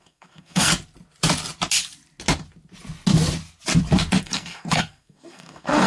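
Cardboard box being opened by hand: the foil seal sticker tearing and the cardboard lid rubbing and knocking. It comes as a string of short bursts, starting about half a second in and stopping shortly before the end.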